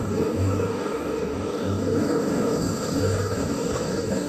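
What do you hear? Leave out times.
Handheld gas torch burning with a steady hiss as its flame lights coconut charcoal briquettes.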